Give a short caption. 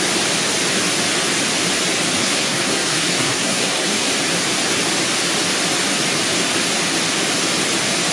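Steady rushing noise of flowing water, even and unbroken, with no other events.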